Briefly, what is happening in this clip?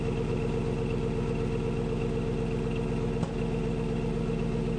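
2002 Cadillac Escalade V8 idling just after a cold start, heard at the tailpipe.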